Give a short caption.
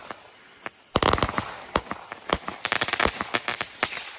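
Consumer fireworks cake firing shot after shot: a long irregular series of sharp shots and mid-air bursts, several of them breaking into clusters of rapid crackles.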